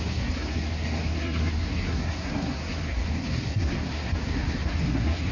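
Steady rush of running water with a low hum underneath.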